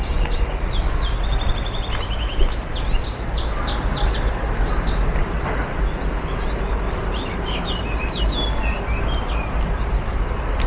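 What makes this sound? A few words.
birds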